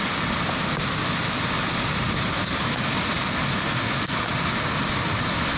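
Steady wind rumble on the microphone, with a few sharp clicks or knocks about a half, two and a half and three and a half seconds in.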